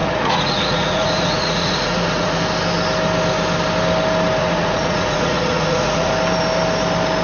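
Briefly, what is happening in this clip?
Timber lorry's diesel engine running steadily to drive its loader crane's hydraulics, with a constant high whine throughout.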